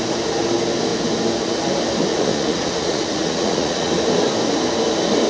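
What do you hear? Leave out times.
Mumbai suburban electric local train running at speed, heard from inside the coach by its open doorway: a steady rumble and rattle of wheels on track over a steady hum.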